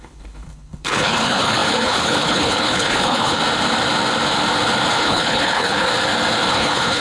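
Vorwerk VK121 upright vacuum cleaner with its ET340 power brush head switched on about a second in, running steadily, then switched off near the end, its pitch falling as it winds down. The motor sounds good; the owner puts the trouble down to the power head, which needs new brushes.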